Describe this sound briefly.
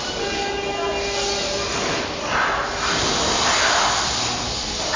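Yokohama Minatomirai Railway Y500-series electric train pulling into a subway platform: its motor whine falls steadily in pitch as it slows.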